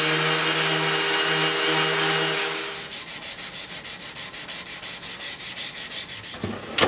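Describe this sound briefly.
Orbital sander with a dust-extractor hose sanding maple veneer cabinet wood.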